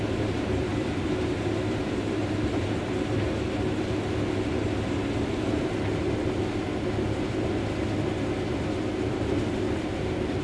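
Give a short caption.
Combine harvester running steadily while shelling corn, heard from inside the cab: a constant deep mechanical hum of the engine and threshing machinery with the engine at full load.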